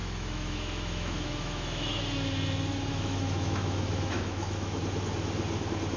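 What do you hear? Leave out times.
Engine of a homemade half-scale tank running under load while the tank drives on its hydraulic track drives, its note rising and falling as the tank manoeuvres.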